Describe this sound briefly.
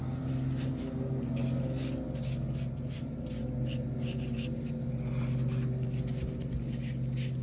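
Repeated short scratching strokes of drawing on paper, over a steady low hum.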